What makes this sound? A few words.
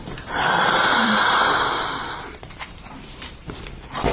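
sigh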